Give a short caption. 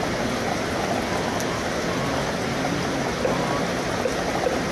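Steady rain falling in a city.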